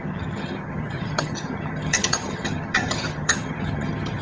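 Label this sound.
spoon and pan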